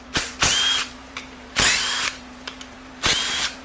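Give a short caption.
Power drill/driver spinning out 10 mm transmission pan bolts on a 68RFE automatic transmission, about eight short bursts each starting with a quick rising whine, over a steady low hum.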